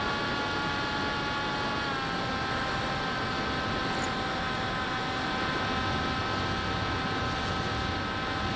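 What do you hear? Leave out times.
Model airplane's motor and propeller running at steady cruise throttle, heard from the onboard camera: a steady whine over a rush of wind noise.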